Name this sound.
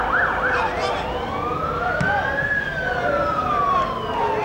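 siren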